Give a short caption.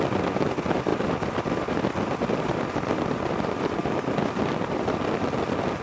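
Paramotor engine and propeller running in flight under heavy wind rush on the microphone.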